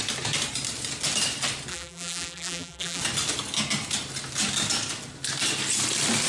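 The plastic shrink-wrap of a six-pack of bottled water crinkling and crackling as the pack is pressed overhead and lowered. It makes a dense run of crackles that come in uneven louder bursts.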